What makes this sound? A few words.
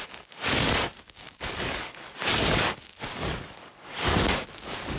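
blanket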